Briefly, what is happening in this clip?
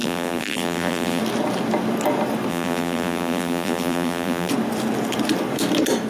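Scattered light clicks and scrapes of a small metal fork picking meat out of a split snow crab leg shell.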